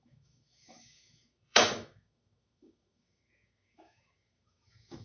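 A few sharp clacks of craps chips and dice on the table: a loud one about two seconds in, a couple of soft ticks, and another clatter near the end.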